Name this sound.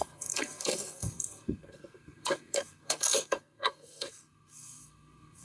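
sewing machine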